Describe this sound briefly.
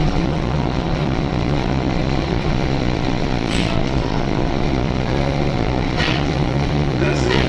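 Interior sound of a 1998 Jelcz 120M city bus with its WSK Mielec SWT 11/300/1 six-cylinder diesel and FPS Tczew four-speed gearbox.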